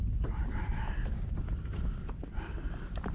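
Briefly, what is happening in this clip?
Wind buffeting the microphone in a heavy low rumble, with scattered small knocks.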